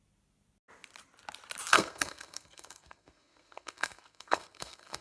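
Plastic cling film crinkling and tearing as it is pulled off a plastic food tray, in irregular crackles and clicks that start about a second in and are loudest about two seconds in.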